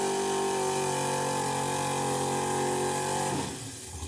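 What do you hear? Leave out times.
Pickup truck's engine at full throttle pulling a weight sled.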